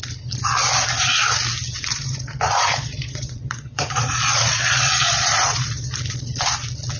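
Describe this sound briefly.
A metal spoon stirring thick, sticky pineapple halwa in a non-stick pan, in irregular scraping strokes over a light sizzle of ghee. A few sharp clicks come from the spoon striking the pan.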